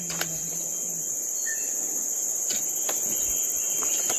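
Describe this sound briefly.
Insects keep up a steady, high-pitched drone.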